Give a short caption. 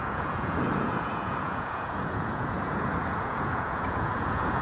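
Cars driving past on a road, a steady rush of tyre and road noise.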